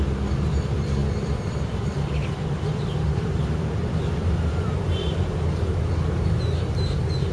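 Steady low rumble of motor traffic, with a few short, high chirps over it. It cuts off suddenly near the end.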